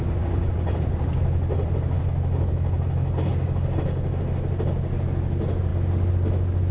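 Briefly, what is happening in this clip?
KiHa 187 series diesel railcar running at speed: the diesel engine drones steadily over the rumble and clack of the wheels on the track.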